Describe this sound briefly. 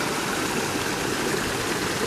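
Small waterfall pouring over rocks into a pond, a steady splashing rush of water.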